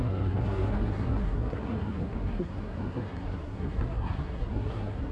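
A boat engine running with a steady low hum, under wind noise on the microphone and the wash of rough sea.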